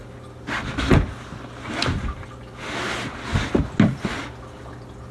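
Handling noise of an AirPods case and its packaging on a table: soft rustling broken by a few sharp clicks, the sharpest about four seconds in.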